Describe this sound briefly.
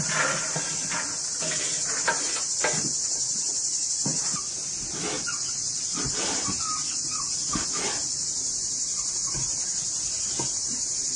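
Large kitchen knife chopping lamb heart and kidneys on a wooden cutting board.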